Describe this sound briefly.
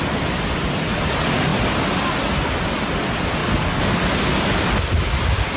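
Rough sea surf: waves breaking and washing up a sandy beach in a continuous rushing wash.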